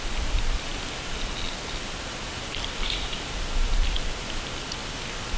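Computer mouse clicking: one sharp click just after the start and two more close together about two and a half seconds in, with a few faint ticks, over a faint low hum.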